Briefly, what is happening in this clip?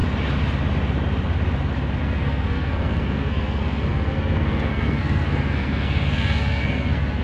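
Engine and road noise heard from inside the cabin of a moving vehicle: a steady low drone with rushing noise over it.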